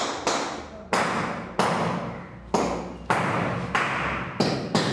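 Hammering from construction work: about nine sharp blows at an uneven pace, each with a long fading tail.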